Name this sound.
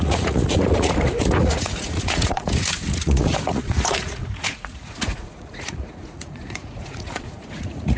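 shotgun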